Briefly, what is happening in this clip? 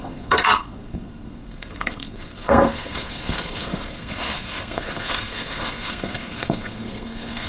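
Hand in a plastic glove kneading a minced-meat lahmacun topping in a plastic tub, with soft squishing and plastic rustling.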